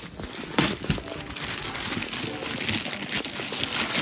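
Gift wrapping paper being torn and crumpled off a cardboard box, a continuous crinkling with a couple of sharper rips about a second in.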